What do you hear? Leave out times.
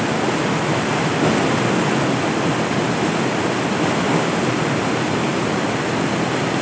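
Flowing river water rushing steadily, an even hiss with no pauses.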